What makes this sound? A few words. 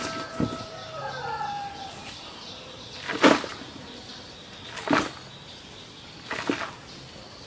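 digging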